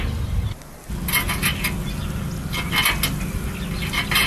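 Small metal clicks and scrapes of a bolt and nut being fitted and threaded by hand into the steel frame under a stainless steel tabletop, coming in three short clusters.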